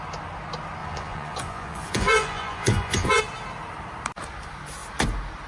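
Volkswagen car horn sounded in short toots: two brief beeps about a second apart, then a third near the end, with a couple of dull thumps in between.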